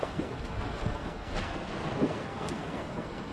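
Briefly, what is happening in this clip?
Creek whitewater rushing loudly through rapids, with wind noise on the microphone.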